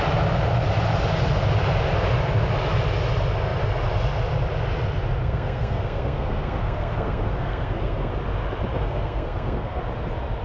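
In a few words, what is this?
jet airliner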